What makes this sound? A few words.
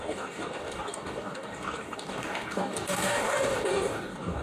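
cooking pot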